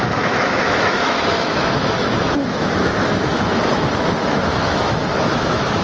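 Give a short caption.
Steady rush of wind on the microphone with road and tyre noise from the Nanrobot N6 72V electric scooter riding at about 30 mph, with faint whines that slide slowly in pitch.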